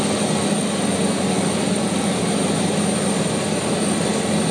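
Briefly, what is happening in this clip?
Steady drone of a propeller aircraft's engines and propellers, heard from inside the cabin: a constant low hum with a thin high whine over it, unchanging throughout.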